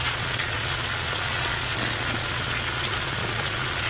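Pork belly and minari sizzling on a round griddle pan: a steady crackling hiss with a few sharp pops, one about half a second in and one near the end.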